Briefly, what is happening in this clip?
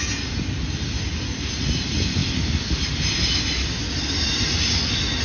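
Double-stack intermodal well cars of a freight train rolling past on a curve: a steady low rumble of steel wheels on rail, with high wheel squeal now and then and a few clanks.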